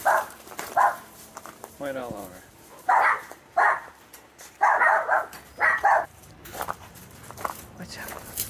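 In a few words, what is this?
dog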